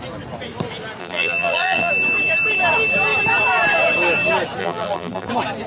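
Indistinct voices of players and onlookers calling out on a soccer field, with a single sharp knock about a second in. A faint steady high tone runs for about three seconds through the middle.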